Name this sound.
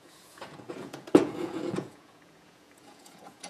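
cordless drill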